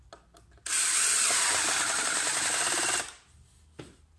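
Cordless drill running for about two seconds as it drives an anti-split wood screw down into a chipboard block, then stopping; a single click follows about a second later.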